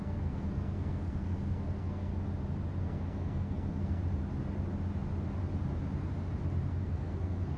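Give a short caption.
A ferry's engines humming steadily under way, with wind rushing over the microphone.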